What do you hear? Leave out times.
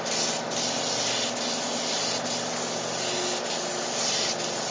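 Polyurea spray gun hissing steadily as coating is sprayed, the spray cutting out briefly a dozen or so times when the trigger is let go, over a steady machine hum.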